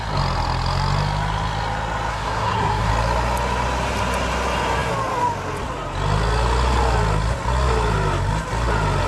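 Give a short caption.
Kubota M8540 tractor's diesel engine working under load as its front blade pushes earth and brush, the engine note rising and falling over and over as the load changes.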